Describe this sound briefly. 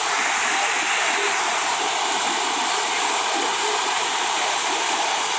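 Whitewater river rapids rushing steadily over rocks, a constant, even roar of water.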